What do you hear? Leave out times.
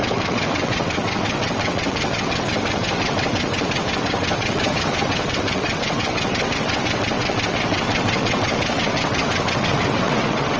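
Rumely OilPull tractor engine running steadily with a fast, even beat of exhaust pulses, belt-driving a circular sawmill.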